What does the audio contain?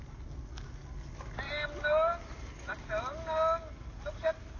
Speech > Solo speech
Man sell food say 'Nem nướng, lạc sườn nướng, xúc xích nướng, bánh quai chèo, bánh quặn, bánh lỗ tai heo, bánh con nuôi, bánh lộn xộn, kẹo mè, kẹo dâu lê cô bác ơi!'. Record use iPhone 7 Plus smart phone 2025.12.02 12:35
man, food, business, male, sell, viet, voice